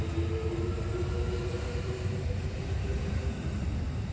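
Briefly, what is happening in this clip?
Kintetsu electric train running past close along a station platform, with a loud wheel rumble and a few steady motor tones.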